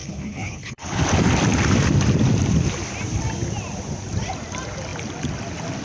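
Small waves washing in over a shallow rock shelf, the water lapping and sloshing, starting suddenly about a second in and loudest for the next couple of seconds before settling to a steadier wash. Faint voices are heard in the first second.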